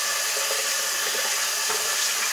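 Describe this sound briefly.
Water running steadily from a bathroom tap into the sink while a face is rinsed: an even, unbroken hiss.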